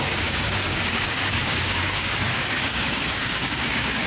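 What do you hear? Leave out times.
Steady rain falling on the street and balcony, an even hiss, with a low hum of traffic on the wet road underneath.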